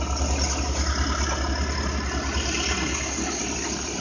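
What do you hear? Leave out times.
An engine running steadily with a low hum.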